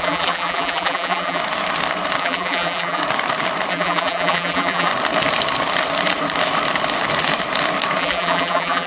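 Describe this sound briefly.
Riding noise picked up by a Cycliq camera mounted on a moving road bicycle: a steady hum and hiss of tyres on asphalt, wind and frame vibration.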